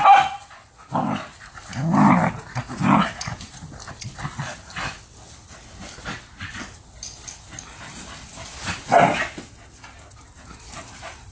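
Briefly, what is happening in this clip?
Two dogs at play, an adult dog and a young schnoodle puppy, barking.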